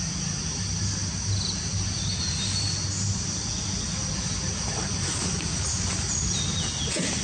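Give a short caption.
Steady high insect drone with a few short bird chirps and two sharp clicks.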